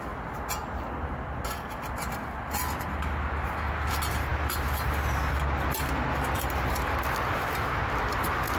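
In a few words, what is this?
camping stove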